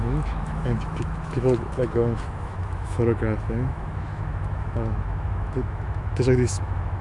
Centenary Park, Calgary, AB, Canada - Owls
This is my Village
Tomas Jonsson